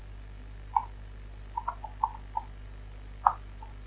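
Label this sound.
keyboard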